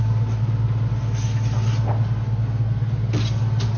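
A steady low machine hum, with a couple of faint knocks.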